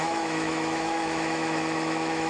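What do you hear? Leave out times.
Two big Stihl two-stroke chainsaws, an MS 880 and an 084, driving one long chainsaw-mill bar.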